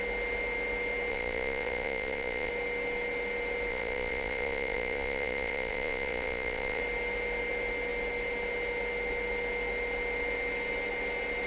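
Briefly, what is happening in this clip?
Helicopter in flight, a steady hiss and hum with a few held whining tones that do not change.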